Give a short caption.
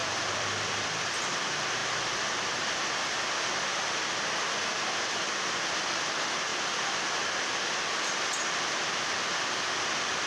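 JLD cordless impact wrench with a step drill bit drilling into aluminium bar.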